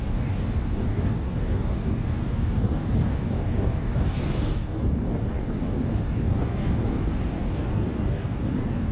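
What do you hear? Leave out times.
Loud, steady rush of wind buffeting the camera's microphone during a wingsuit flight at speed.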